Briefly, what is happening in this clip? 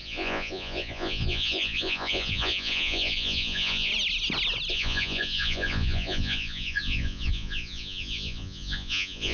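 Many chicks peeping rapidly and continuously, with a hen clucking low underneath.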